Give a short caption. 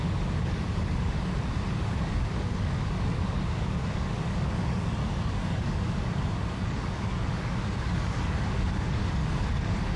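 Steady low rumbling noise with a light even hiss above it and no distinct events.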